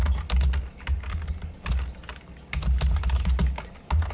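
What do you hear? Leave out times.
Typing on a computer keyboard: irregular clusters of key clicks with soft thuds, picked up by an open microphone.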